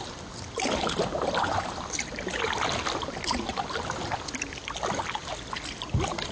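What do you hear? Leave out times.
Kayak paddle strokes: blades dipping into calm river water and splashing in uneven bursts, with drips off the blades.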